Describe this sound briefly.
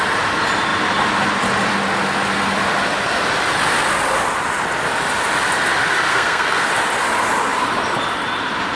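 Steady rolling noise of a long freight train of covered wagons, hauled by an electric locomotive, passing at a distance: a continuous rumble and hiss of wheels on rail.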